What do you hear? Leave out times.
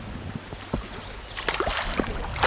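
A hooked trout splashing and thrashing at the water's surface as it is played in on a fly line.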